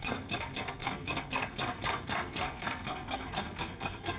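Excavator-mounted hydraulic breaker hammering the road surface: a rapid, steady run of sharp metallic blows, about four a second.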